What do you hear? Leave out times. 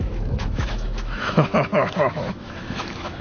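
Thin white foam packing wrap rustling and crinkling as it is pulled off a carbon-fiber side skirt, with many small crackles throughout.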